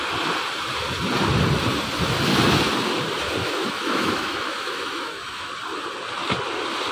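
Sea waves breaking and washing up a sandy beach among rocks, the foamy surge swelling loudest about one and a half to two and a half seconds in and then running back. Some wind rumbles on the microphone, and a single short tick sounds late on.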